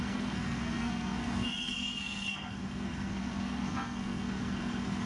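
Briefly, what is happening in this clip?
Diesel engine of an XCMG horizontal directional drilling rig running steadily with a loud low drone while it drills.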